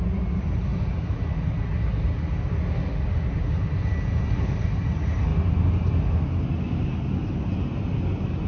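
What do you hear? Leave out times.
Shinkansen bullet train running at speed, heard from inside the car's vestibule and washroom.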